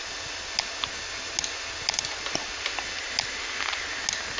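Computer mouse buttons clicking about six times at uneven intervals, two of the clicks in quick succession a little after two seconds in, over a faint steady hiss.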